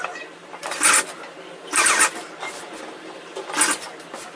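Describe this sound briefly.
Cloth rustling and swishing as the kurti is pulled, turned and smoothed at the sewing machine, in a series of brief uneven swishes.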